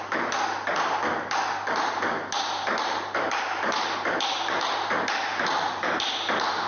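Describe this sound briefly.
Table tennis ball hit back and forth with paddles and bouncing on the table in fast rallies: a rapid run of sharp clicks.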